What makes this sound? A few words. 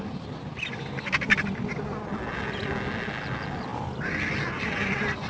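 animal call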